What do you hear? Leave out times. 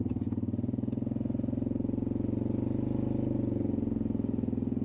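Yamaha Wolverine side-by-side's engine running steadily at low speed, heard from inside the cab.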